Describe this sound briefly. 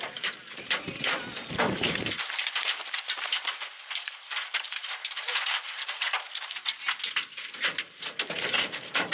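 Raindrops from a tornadic thunderstorm hitting a hard surface close to the microphone as a dense, irregular run of sharp taps.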